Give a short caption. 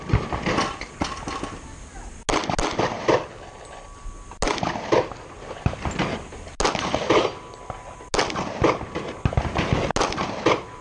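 Semi-automatic pistol firing.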